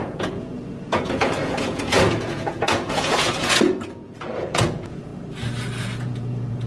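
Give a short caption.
A Cuisinart air fryer toaster oven being handled.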